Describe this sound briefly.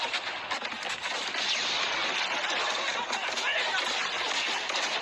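Film battle soundtrack: dense, continuous automatic gunfire in a forest firefight, with voices shouting under it.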